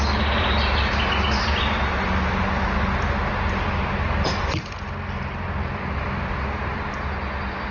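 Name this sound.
arrow impact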